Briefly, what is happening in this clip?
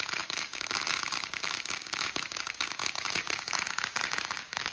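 Fireworks crackling.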